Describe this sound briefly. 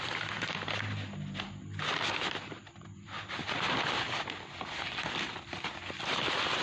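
Stiff brown paper rustling and crinkling in bursts as a kitten rolls on it and paws at it.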